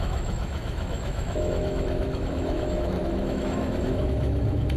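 A large vehicle's engine running close by as it passes, the low rumble growing louder toward the end, with several steady tones joining about one and a half seconds in.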